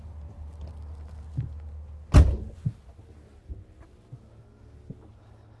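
A door shutting with a single loud thunk about two and a half seconds in, followed by a smaller knock and a few light knocks; a low steady hum heard before it is much quieter afterwards.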